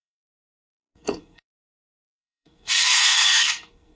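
A single knock about a second in, then a cordless power driver runs in one short burst of just under a second.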